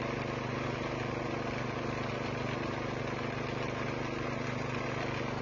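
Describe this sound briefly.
Motor-driven meat grinder running steadily as raw chicken fillet is fed through it, a constant engine-like drone with a low hum.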